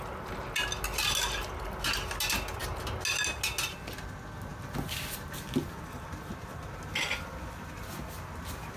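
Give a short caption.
Kitchen utensils clinking and scraping against dishes and pots in irregular clusters of short clatters, with a few sharper knocks standing out.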